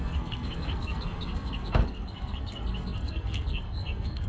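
A small bird singing a rapid series of short chirps, about six a second, with a few higher notes near the end, over a steady low rumble. A single thump about two seconds in.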